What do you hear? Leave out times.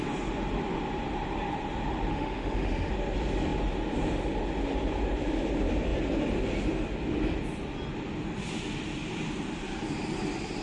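Athens Metro train running between stations, heard from inside the carriage: a steady loud rumble of wheels on rail with a constant motor hum.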